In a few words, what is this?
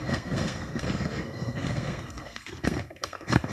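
handling noise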